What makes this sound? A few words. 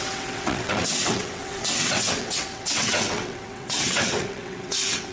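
packaging machine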